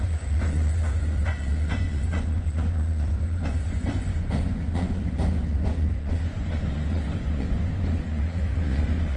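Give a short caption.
Freight train passing.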